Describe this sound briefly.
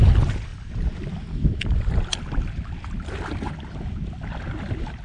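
Wind rumbling on the action camera's microphone while water sloshes around a wading angler's legs.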